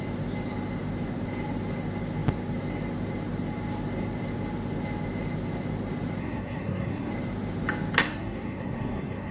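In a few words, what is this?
machine hum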